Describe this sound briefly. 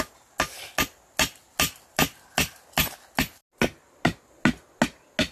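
A short-bladed hand tool struck again and again into the ground.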